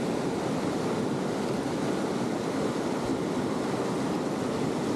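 Swift river current rushing steadily over rocks, a constant roar of whitewater.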